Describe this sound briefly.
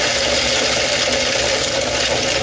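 Small electric corn mill running and grinding corn, a steady dense rattling grind of kernels between the grinding plates over the motor's hum.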